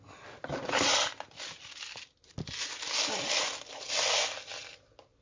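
Plastic rustling and crinkling in several short bursts as a small clear plastic storage box is fetched and handled.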